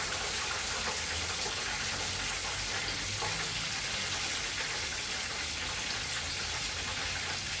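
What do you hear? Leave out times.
Breaded chicken pieces frying in hot oil in a pot: a steady, even sizzle.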